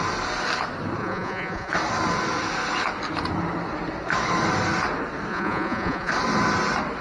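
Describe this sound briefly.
Hot-water extraction carpet wand worked in repeated strokes, about eight in all.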